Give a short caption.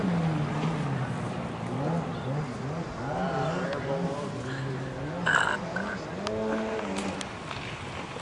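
An engine revving up and down over and over.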